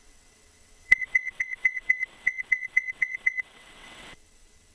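Cockpit altitude alerter sounding two runs of five short high beeps, about four a second, as the plane nears its selected altitude of 3,500 ft. A brief rush of hiss follows and cuts off suddenly.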